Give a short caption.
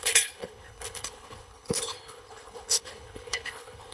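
Metal clinks and clanks from a screwdriver and brake caliper as the front caliper is worked off a BMW F10's brake disc.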